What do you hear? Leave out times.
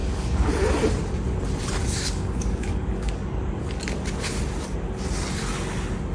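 A child's fabric backpack being handled and turned over on a wooden table: scattered rustles and scrapes of fabric and straps.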